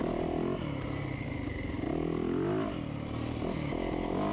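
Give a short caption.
Dirt bike engine under hard riding, its pitch rising and falling over and over as the throttle is opened and shut through the turns.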